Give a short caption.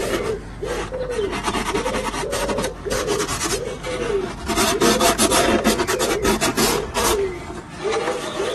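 Hand sanding on the bare wooden body of a viola.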